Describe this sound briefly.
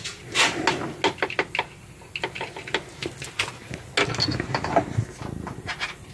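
Light, irregular clicks and taps of hands handling things at a computer desk and keyboard.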